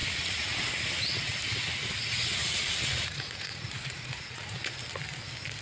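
Pork sizzling on a wire-mesh grill over charcoal, a steady hiss. About three seconds in, the hiss gives way to scattered pops and crackles of fat over the coals. A low steady rumble runs underneath.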